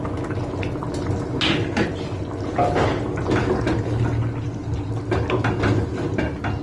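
Rice and chicken pulao bubbling at the boil in a pan, with chopped capsicum tipped in and stirred with a wooden spatula. There is a steady hiss of boiling, a few knocks (the sharpest just under one and a half seconds in) and soft ticking and scraping from the stirring.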